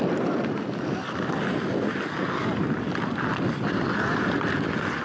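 Wind buffeting the microphone over distant outdoor hockey play on ice, with a few sharp clacks of sticks on a puck.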